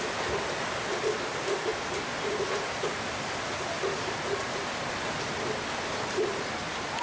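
Heavy rain falling steadily, a dense even hiss, with irregular short taps of drops throughout.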